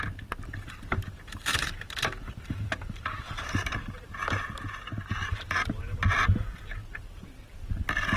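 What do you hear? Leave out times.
Dungeness crabs being cleaned on a fixed cleaning blade: shells cracking and scraping against the blade, with knocks on the wooden board. A string of sharp cracks and short scraping bursts.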